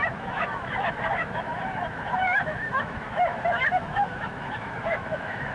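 A busload of people laughing, many voices at once, on a lo-fi cassette recording made on the bus.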